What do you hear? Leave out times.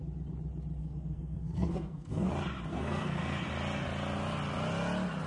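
Small-block Chevy V8 in a 1974 Datsun 620 pickup idling.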